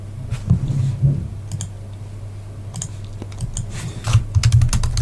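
A few scattered computer mouse clicks, then a quick run of keyboard keystrokes near the end as a short name is typed.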